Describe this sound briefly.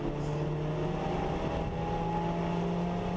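Stage 2 Suzuki Swift's four-cylinder engine heard from inside the cabin at track speed, over steady road and tyre noise.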